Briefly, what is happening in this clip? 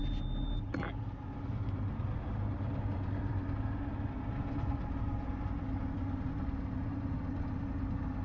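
Boat motor idling steadily.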